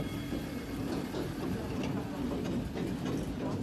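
Road tourist train, a wheeled land train, passing close by: its engine running under a stream of irregular clicks and knocks from the open trailers rattling over cobblestones.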